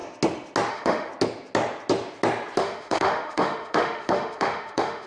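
Dead blow hammer striking a sheet-metal rib flange over a wooden form block held in a bench vise, in steady blows about three a second. The flange is being knocked all the way down flat over the form, a stage in hand-forming an airplane rib.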